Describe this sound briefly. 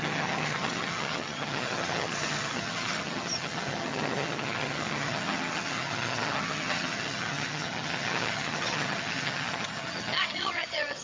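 4x4 truck engine heard from inside the cab while driving through mud, its note rising and falling several times as the throttle is worked. Under it runs a steady wash of tyre and water noise.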